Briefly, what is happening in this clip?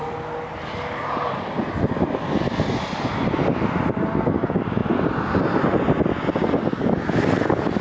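Cars running hard around a racing circuit, their engines revving up through the gears, the pitch climbing and dropping back again and again at each shift.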